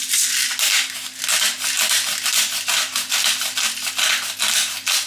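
Hand pepper mill being twisted to grind peppercorns, a rapid run of short crunching grinds at about three a second.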